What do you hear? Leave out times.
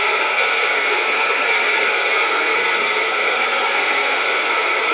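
Steady radio static hiss from a receiver picking up only noise between voice transmissions.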